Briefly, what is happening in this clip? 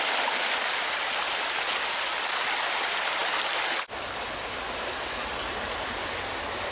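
Alpine mountain creek rushing steadily.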